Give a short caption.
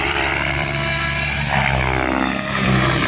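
Thunder Tiger Raptor G4 E720 electric RC helicopter, driven by a Scorpion brushless motor, spooling up.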